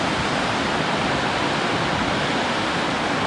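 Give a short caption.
Waterfall and river rapids rushing: a steady, unbroken roar of white water.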